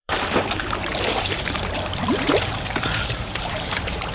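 Swimming-pool water sloshing and trickling around people standing in it, with small splashes and drips; it begins abruptly out of silence.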